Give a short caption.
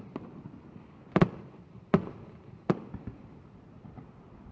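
Aerial fireworks shells bursting overhead: about fifteen sharp bangs at irregular intervals, some in quick pairs, each trailing off in a short echo.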